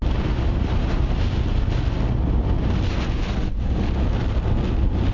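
Heavy rain beating on a moving car, heard from inside the cabin, with tyre spray and road noise: a steady, loud hiss over a low rumble. It thins briefly a little past halfway.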